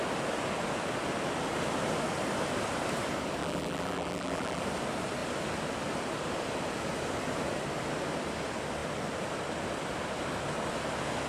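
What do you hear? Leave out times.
Steady rush of choppy swell and breaking waves in a harbour entrance channel.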